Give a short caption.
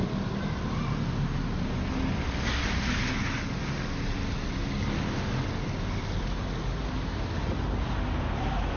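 Street traffic: motor vehicle engines running and passing close by.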